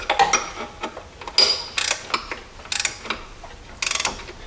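Ratcheting wrench clicking in short runs while working the idler pulley bolt loose on a Jeep 4.0L engine, with one sharp snap about one and a half seconds in.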